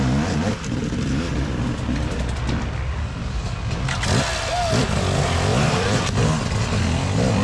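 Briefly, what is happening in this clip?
Off-road dirt bike engines running hard, revving up and down several times.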